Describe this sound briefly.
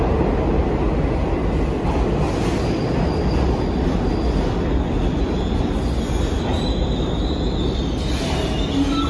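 New York City subway train rumbling along the track through an underground station.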